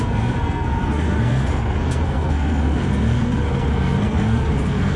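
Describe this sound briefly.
Turbocharged Toyota 2JZ straight-six in a drag-race Celica, heard from inside the cockpit as the car is driven.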